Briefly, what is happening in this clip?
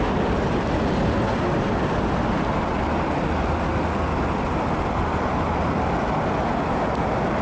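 Steady roar of road traffic on a busy multi-lane avenue: tyre and engine noise from a continuous stream of cars, buses and trolleybuses.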